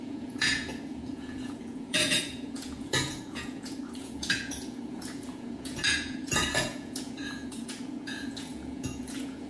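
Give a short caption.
Metal spoons and forks clinking and scraping against ceramic bowls during a meal: irregular sharp clinks, a few much louder than the rest.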